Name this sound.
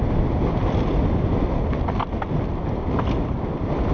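mountain bike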